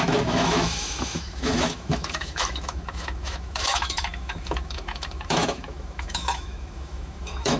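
Clinks and knocks of a gasoline camping stove's steel case and plastic lid being handled and lifted off, about five separate knocks with the sharpest about three and a half seconds in.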